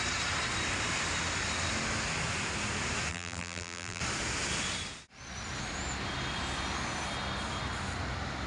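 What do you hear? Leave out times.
Steady outdoor background rumble and hiss.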